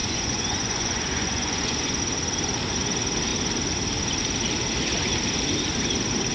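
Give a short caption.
Insect chorus, crickets or similar, holding one steady high-pitched drone over a low, even background rumble, with faint short chirps scattered through it.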